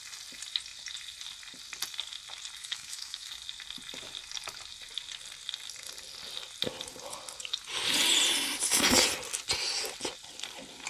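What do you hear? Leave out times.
Chicken skewers sizzling and crackling on a grill.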